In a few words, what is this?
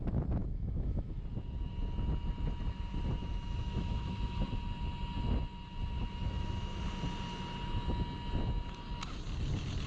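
electric fishing reel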